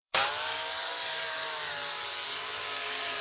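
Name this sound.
jeep engine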